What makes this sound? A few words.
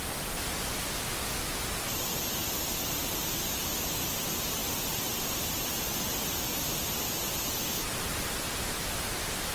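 pink noise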